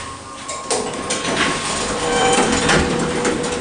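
Fujitec traction elevator car coming to a stop, then its stainless-steel doors sliding open with a rumbling rattle and a steady tone.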